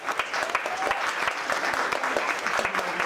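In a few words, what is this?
audience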